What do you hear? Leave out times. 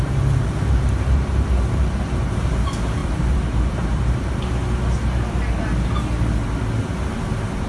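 Inside a Volvo city bus on the move.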